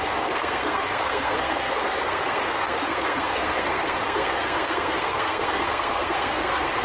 Chung Lu Keng River, 桃米里 Puli Township - Stream
Stream, Flow
Zoom H2n MS+XY